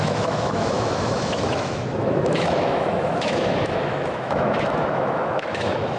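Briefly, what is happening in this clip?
Skateboard wheels rolling over a smooth concrete floor.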